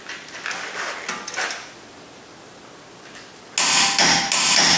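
Torque wrench being worked on a brake caliper bracket bolt as it is tightened toward 90 foot-pounds. Faint metal clicks at first, then, near the end, a sudden louder run of metallic clicks and clacks.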